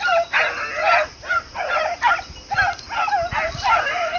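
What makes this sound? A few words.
hound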